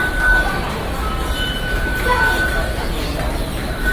Taipei, Taiwan - Taipei Main Station